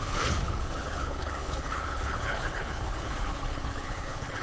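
A small commuter motorcycle's engine running steadily at low speed while the bike is ridden over a dirt field, with a short burst of noise about half a second in.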